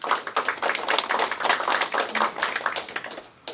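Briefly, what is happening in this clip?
A group of people clapping.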